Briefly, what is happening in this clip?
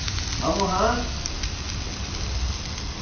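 Lard-basted doves and gizzard skewers sizzling on a charcoal grill grate, with a steady hiss and fine crackling and popping over the glowing coals.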